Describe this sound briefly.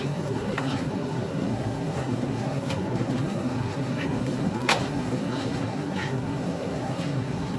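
Egg fried rice sizzling in a black wok while a metal spatula stirs, scoops and scrapes it, with scattered clicks and scrapes of metal on the wok over a steady hum.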